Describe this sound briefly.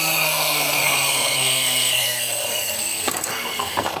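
Plastic push-back toy car's gear motor whirring loudly as the car is pushed along the floor.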